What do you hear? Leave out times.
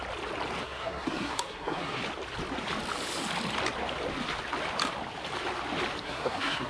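Boat moving through calm water with a steady wash of water and wind noise on the microphone, over a low steady hum from the Minn Kota electric trolling motor.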